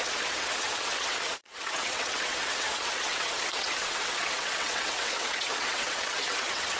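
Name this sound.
hiss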